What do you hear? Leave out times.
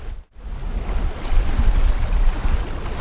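Sailboat under way at sea: water rushing along the hull, with wind buffeting the microphone as an uneven low rumble.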